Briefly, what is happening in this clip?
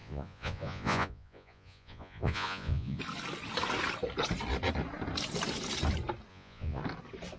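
Scattered knocks and clatter of fishing gear being handled against a small boat's hull and gunwale, with several bursts of hissing noise.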